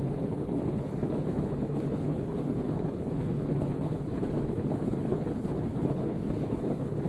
Ovada, Woodins Way, Oxford - sound installation
sound installation by Zimoun, during audiograft festival, Oxford
(Sony PCM D50, OKM2)
Oxfordshire, UK, 12 March 2014